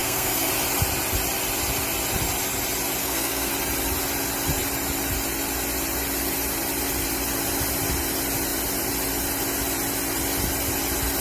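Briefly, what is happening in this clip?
Automatic orbital TIG welding machine running on a sanitary stainless tube: a steady hum and hiss with a few fixed tones.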